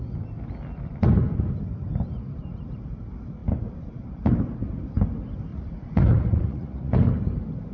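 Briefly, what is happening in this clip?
Aerial fireworks shells bursting.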